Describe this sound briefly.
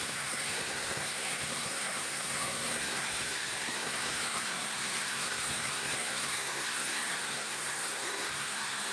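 Corded electric hammer drill boring a hole into the wall. It runs steadily at full speed with a steady motor tone.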